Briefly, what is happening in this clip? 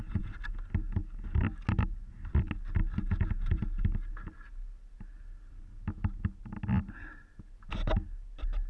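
Irregular scrapes, knocks and rustling as caked mud is cleared by hand and with a stick from a motorcycle's front wheel and fork, over a steady low rumble.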